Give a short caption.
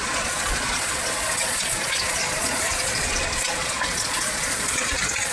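Sliced yellow squash frying in oil in a skillet.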